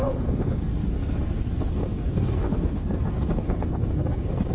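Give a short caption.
Heavy wind buffeting the microphone over water rushing along the hull of a racing sailboat heeled over and sailing upwind. Short voices break through a few times.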